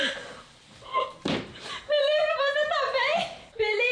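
A few short thumps, then from about halfway in a person's loud, high-pitched, drawn-out vocalizing with rising pitch, like a yell or laughter.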